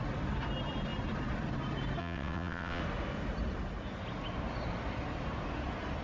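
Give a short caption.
Freight train wagons running past with a steady rumble, and several short horn toots sounding through it.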